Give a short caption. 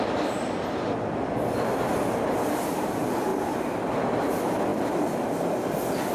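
A Kawasaki B-IV electric subway train on the Broad Street Subway running through an underground station.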